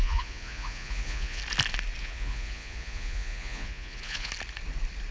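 Sea water sloshing and splashing against the bow of a Gemini GRX420 inflatable rescue boat as it punches out through surf, over a steady rumble of wind on the microphone. Two sharper splashes stand out, about two seconds in and again about four and a half seconds in.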